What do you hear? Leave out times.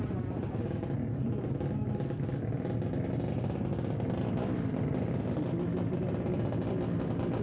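Racing motorcycle engines running loudly.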